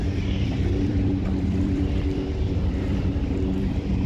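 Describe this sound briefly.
Steady low mechanical hum with a few held tones, under a rumble of wind on the microphone.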